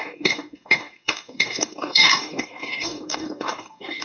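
Metal fork clinking and scraping against a plate while twirling spaghetti: a quick run of light clinks, the loudest a little past halfway.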